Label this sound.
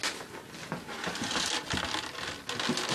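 kibble pouring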